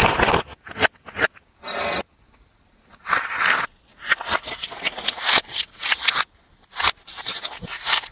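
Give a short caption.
Snack packaging crinkling and being torn open, with sharp clicks of biscuits set down on a glass platter.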